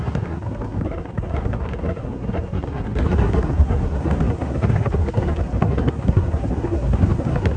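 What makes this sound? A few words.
wind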